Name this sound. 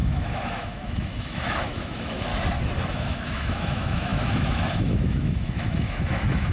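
fire hose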